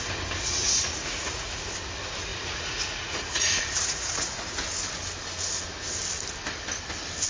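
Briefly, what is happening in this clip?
Canadian Pacific Holiday Train freight cars rolling past, wheels rumbling and clicking over the rail joints, slowly fading.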